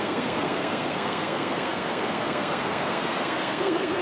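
Surf washing onto a sandy beach: a steady rushing noise, with a short wavering whine near the end.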